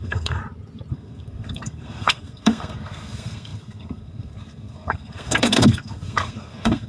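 Small splashes and drips of water with a few sharp knocks, the loudest splashing about five and a half seconds in.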